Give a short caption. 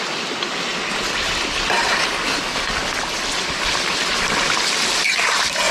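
Chicken pieces sizzling in hot oil in a karahi over a wood fire, browning toward golden, stirred and turned with a metal spatula that scrapes and clicks against the pan.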